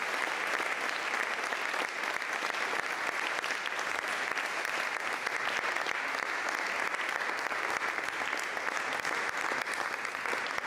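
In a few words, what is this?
applause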